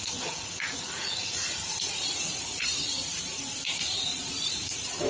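Hot deep-frying oil in a kadai sizzling with a soft steady hiss, broken by a sharp crackle about once a second, as a batch of vegetable pakodas drains in a wire strainer held just above it.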